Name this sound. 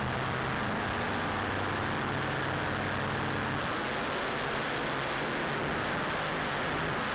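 monster truck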